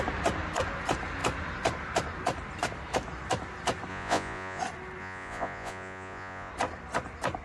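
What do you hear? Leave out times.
Kitchen knife chopping a green sweet pepper on a plastic cutting board.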